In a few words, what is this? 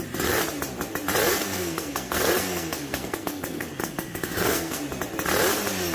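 motorcycle engine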